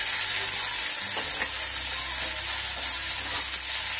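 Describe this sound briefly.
Chopped Chinese chives hitting hot ghee in an iron kadai, sizzling loudly from the moment they drop in. A spatula stirs them through the pan, with a few faint scrapes.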